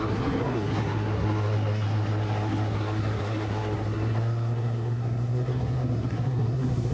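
A motorboat's engine droning steadily under way, with water rushing past the hull.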